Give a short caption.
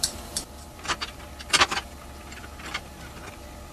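Plastic keys of a Roland PC-300 MIDI keyboard being handled and fitted back into the key frame.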